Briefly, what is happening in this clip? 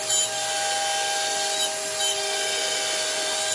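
CNC router spindle running with a steady whine while its bit mills a pocket into a wooden board.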